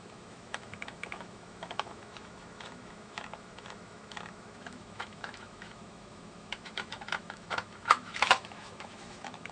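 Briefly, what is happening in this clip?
Scattered clicks and light knocks of a Kodak EasyShare Series 3 dock's plastic housing being handled and fitted back together.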